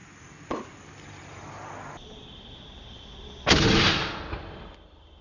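A single loud bang by the homemade soup-can tennis ball cannon about three and a half seconds in, with about a second of rushing noise trailing after it; a sharper, shorter knock about half a second in.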